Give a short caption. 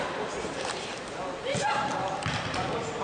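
Voices calling out in a large, echoing hall.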